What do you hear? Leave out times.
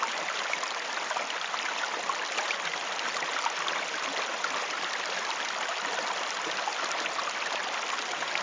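Creek water running over rocks: a steady, even rush with many small splashes.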